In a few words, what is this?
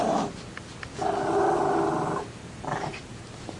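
dog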